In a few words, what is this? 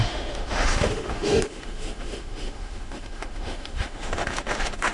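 rasping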